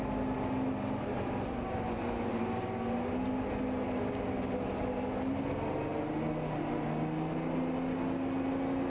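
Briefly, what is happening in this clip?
Detroit Diesel 6V92TA two-stroke V6 diesel of a 1990 Orion I transit bus, heard from inside the cabin.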